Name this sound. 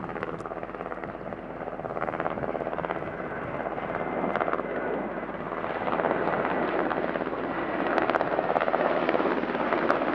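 jet aircraft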